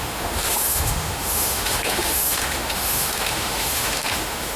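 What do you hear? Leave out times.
Shallow river water sloshing and trickling around a wading angler's legs, in irregular splashy bursts, with scattered light knocks as he works the fly line.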